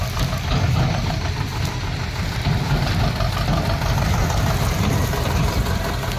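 Deutz-Fahr 4055 tractor's diesel engine running as it tows a loaded trolley, with a steady low pulsing throb.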